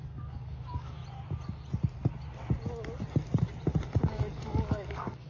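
Hoofbeats of a thoroughbred horse cantering on a sand arena. The strikes are sparse at first, then grow louder and closer together as the horse comes nearer, loudest in the second half.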